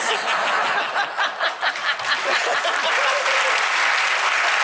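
Studio audience applauding, with laughter mixed in over the first couple of seconds, in answer to a joke.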